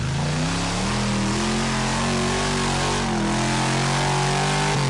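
Off-road buggy's engine running hard at high revs under load as it climbs a muddy slope with its tyres spinning and throwing mud; the revs waver and drop near the end.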